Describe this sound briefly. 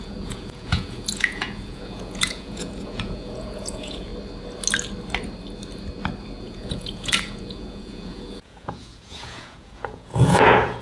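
Kitchen sounds in three parts.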